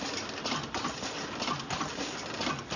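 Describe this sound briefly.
Horizontal flow wrapping machine running, a steady mechanical clatter of many quick metallic clicks and clinks.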